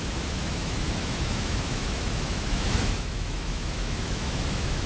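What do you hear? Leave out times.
Large ocean wave breaking.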